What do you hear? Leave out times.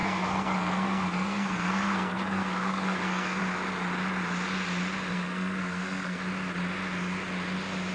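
Pulling tractor's diesel engine running flat out under full load as it drags the weight sled, a steady, slightly wavering high engine note.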